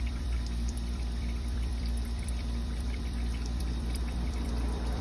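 Old engine oil trickling steadily out of the open drain hole of an aluminium oil pan: the last of the oil draining before the drain plug goes back in. A steady low hum lies underneath.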